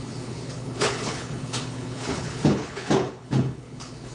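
Kitchen clatter: about five knocks and bumps of cupboards, dishes or utensils being handled, the loudest three close together in the second half, over a steady low hum.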